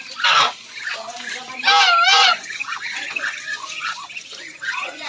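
Backyard poultry calling: a short loud call about half a second in, then a louder, wavering, honk-like call around two seconds in, with softer calls scattered between.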